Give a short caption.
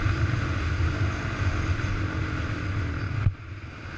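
Sport quad's engine under hard throttle, revving up and easing off in pitch as it is ridden over a dirt track, with a few brief drops when the throttle is let off. Wind rushes over the microphone underneath.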